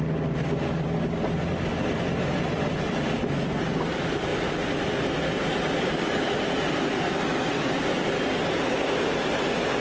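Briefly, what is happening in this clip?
Glider's takeoff roll on aerotow: a steady low rumble of the wheel running over the ground, with the tow plane's engine ahead.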